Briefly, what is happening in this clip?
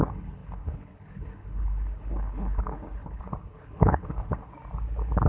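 Rumbling and irregular knocks and thumps on a handheld phone camera's microphone: handling noise as the phone is moved and panned. The low rumble swells and fades.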